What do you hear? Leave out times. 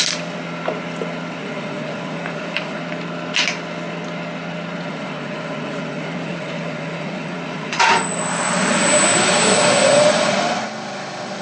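Milling machine running with a steady whirring hum and high whine.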